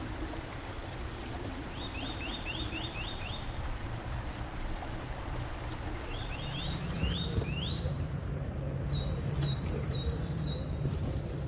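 Small songbirds singing: repeated short phrases of five or six quick rising notes, then a run of falling notes in the second half, over a low steady hum.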